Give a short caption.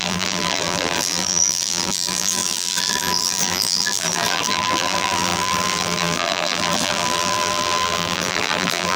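Excavator's diesel engine running steadily while its bucket breaks a concrete house wall.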